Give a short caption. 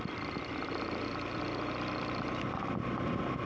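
Motorbike engine running steadily while riding along a road.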